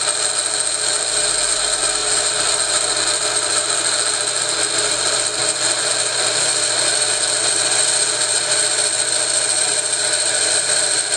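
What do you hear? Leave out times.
An electric motor drives a shaft by belt while a hand-held drill bit, used as a lathe cutter, scrapes metal off a spinning rotor of mixed iron and aluminium: a steady, high-pitched scraping whine over the motor's hum.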